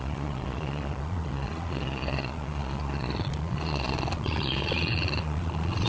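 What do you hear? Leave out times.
A bobcat purring steadily, a continuous low rumble, with birds chirping now and then in the background.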